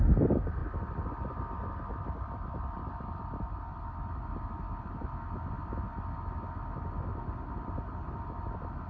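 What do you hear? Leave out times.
Outdoor unit of a mini-split system running with its condenser fan turning, a steady hum.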